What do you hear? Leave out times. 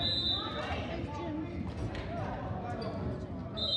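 Basketball game in a gymnasium: spectators' and players' voices and shouts echoing in the large hall, with a basketball bouncing on the hardwood floor and scattered sharp knocks.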